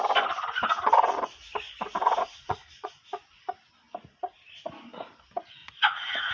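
Broody hen sitting on her eggs calls out as a hand reaches under her. There is a harsh, drawn-out squawk at first, then a run of short clucks at about three a second, then another long harsh squawk near the end: a sitting hen protesting at being disturbed on the nest.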